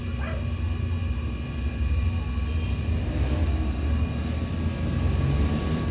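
A wheel-repair machine spinning a freshly straightened alloy wheel on its shaft: a steady hum with a low rumble.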